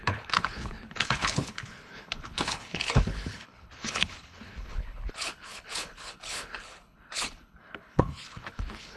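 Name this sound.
pole saw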